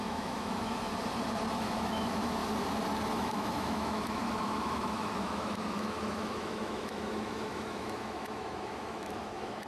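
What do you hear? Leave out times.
An electric-locomotive-hauled passenger train on the move, with an Indian Railways WAG-9H electric locomotive and its coaches.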